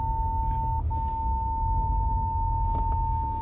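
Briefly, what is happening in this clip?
Ford Ranger Raptor's parking-sensor warning as one steady high beep tone.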